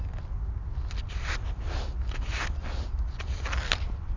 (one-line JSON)
{"title": "tree crown poems, Piramida - white fog, full moon", "date": "2013-12-18 20:13:00", "description": "variation from trieste notebook ... fragment from one hour reading performance Secret listening to Eurydice 11", "latitude": "46.57", "longitude": "15.65", "altitude": "373", "timezone": "Europe/Ljubljana"}